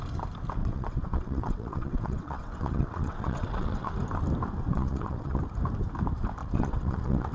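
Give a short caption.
Hooves of a pair of carriage-driving horses clip-clopping on a tarmac road, a quick, continuous run of strikes over a steady low rumble.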